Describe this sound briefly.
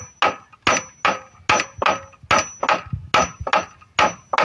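Claw hammer driving a nail into a wooden plank.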